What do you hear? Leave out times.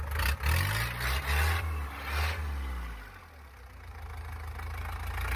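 Kubota DC-70 combine harvester's diesel engine running under load as the loaded machine crawls on its tracks over steel ramp plates.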